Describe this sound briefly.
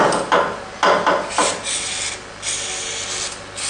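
Aerosol spray can hissing in several short bursts as lubricant is sprayed onto the steering chain and sprocket, mixed with scraping and handling noises.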